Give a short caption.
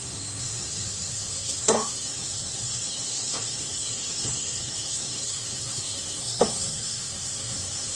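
Steady hiss of a steamer pot heating on the stove, broken by about eight short, sharp clinks and knocks as small plastic cups of batter are set onto the metal steamer tray and a spoon works in a bowl.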